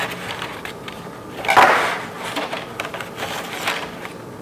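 Hands working over a foam carving block: a single sharp knock a little under two seconds in, with light clicks and paper rustling as the pinned paper fish pattern is pulled up off the foam.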